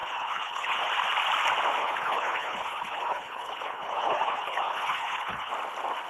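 Choppy seawater splashing and lapping against a fishing kayak's hull, a steady hiss of water that swells twice.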